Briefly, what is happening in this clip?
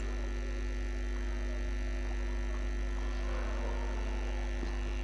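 Steady low electrical hum, unchanging, with a few thin steady tones above it.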